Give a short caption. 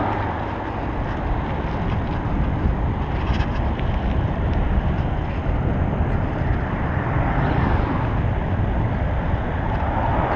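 Steady wind rush buffeting an action camera's microphone while riding a bicycle on the road. Passing traffic breaks through it.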